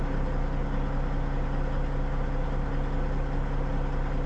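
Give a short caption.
Narrow-gauge steam locomotive standing still, giving off a steady mechanical hum with a low drone that does not change.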